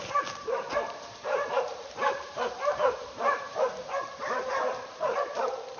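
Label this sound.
dog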